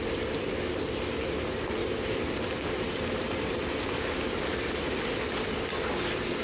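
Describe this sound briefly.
Coconut-milk curry simmering and sizzling in a wok while a wooden spatula stirs it, with a few light knocks of the spatula on the pan.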